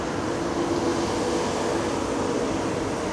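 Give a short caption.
Steady mixed roar of diesel earthmoving machinery and passing vehicles, with faint engine tones rising and falling now and then.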